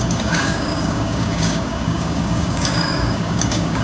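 Low steady room noise with a few faint, soft taps and rustles of play on a foam playmat: small toy cars being moved and a person kneeling onto the mat.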